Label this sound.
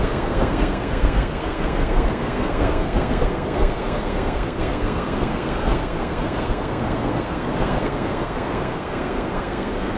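ocean waves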